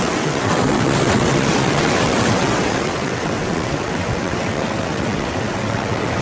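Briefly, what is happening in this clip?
Ocean surf washing in over a rocky beach.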